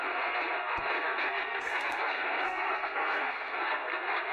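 Tecsun PL-398BT portable radio tuned to 680 kHz AM at night, its speaker playing a steady hiss of static from a weak, distant signal. The audio cuts out for a moment at the very start as the radio tunes in.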